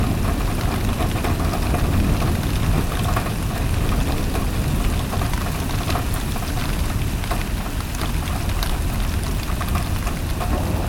A terrible thunderstorm ravage the Brabant-Wallon district. 30 Liters fall down in 10 minutes. In the nearby city of Court-St-Etienne, 300 houses were devastated. On 14:42, the thunderbolt is very near.
Mont-Saint-Guibert, Belgium, 23 June, 21:40